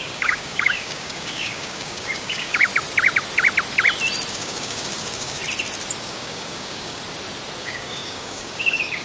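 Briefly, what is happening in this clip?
Birdsong: small birds singing phrases of quick chirps and trills over a steady background hiss.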